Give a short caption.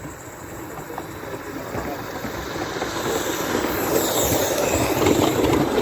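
Live-steam model train of a Darjeeling D-Class Garratt locomotive and its coaches running on the track, with wheels clicking over the rail joints.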